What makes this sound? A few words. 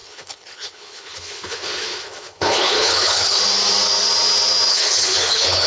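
table saw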